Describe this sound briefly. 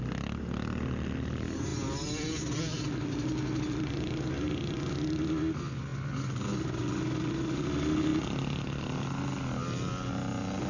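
Quad bike (ATV) engine running under way, its revs rising and falling over and over as the rider works the throttle on a rough dirt trail.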